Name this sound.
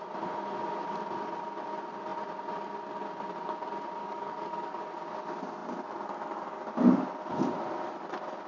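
hum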